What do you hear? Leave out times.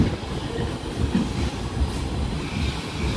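Low, uneven outdoor rumble.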